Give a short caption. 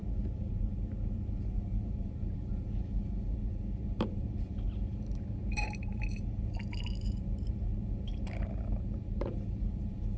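Steady low hum of a lab room's ventilation.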